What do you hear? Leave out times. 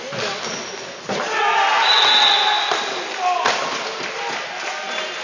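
Indoor hockey being played in a sports hall: sharp knocks of sticks on the ball and the ball striking hard surfaces, echoing, with players' shouts.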